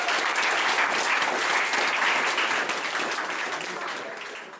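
Audience applauding steadily, with many hands clapping at once, then fading out over the last second.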